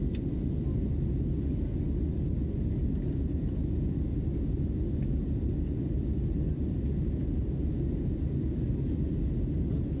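Steady low rumble of an airliner's engines and airflow, heard inside the passenger cabin, with a faint click about half a second in.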